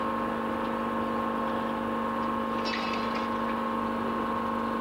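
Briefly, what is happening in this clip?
Diesel locomotive running as it draws slowly into the platform: a steady engine whine held at one pitch.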